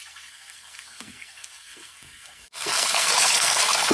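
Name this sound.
water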